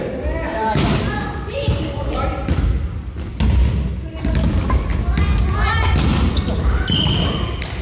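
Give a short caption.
Badminton doubles rally on a wooden gym floor: sharp racket hits on the shuttlecock at irregular intervals, footfalls thudding on the court, and sneakers squeaking. The sounds ring in a large hall.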